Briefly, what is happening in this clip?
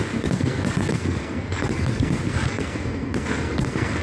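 Aerial fireworks display in a rapid, continuous barrage of bangs, many shells bursting close together with no pause.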